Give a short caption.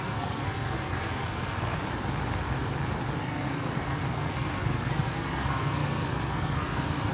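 Steady hiss of heavy rain mixed with road traffic and running engines.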